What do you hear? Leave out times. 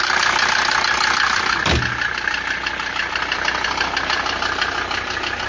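Mercedes-Benz W124 250D Turbo's five-cylinder turbodiesel idling with an even diesel clatter, running smoothly.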